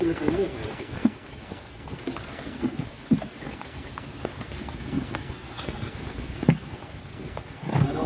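Hands sorting a heap of small freshly caught fish on a plastic tarp: low handling noise with three sharp knocks spread through, and a voice briefly at the start.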